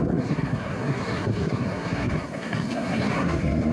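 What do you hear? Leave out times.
Case International Axial-Flow 1660 combine harvester running while it cuts barley: a steady mechanical drone over uneven low rumbling.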